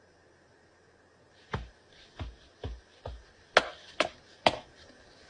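Hard-soled footsteps: about seven sharp steps at walking pace, starting about a second in, over a faint steady room hum.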